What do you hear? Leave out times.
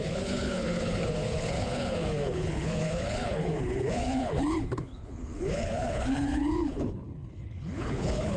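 Multirotor drone's electric motors and propellers whining, heard from the drone's own camera. The pitch rises and falls with the throttle.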